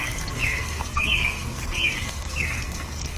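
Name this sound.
songbird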